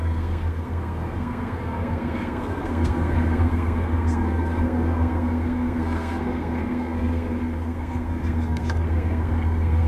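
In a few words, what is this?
diesel locomotive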